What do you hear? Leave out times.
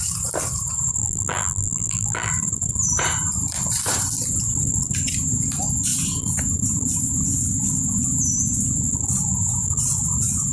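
Steady high-pitched insect trill.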